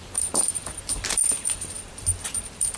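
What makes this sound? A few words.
bell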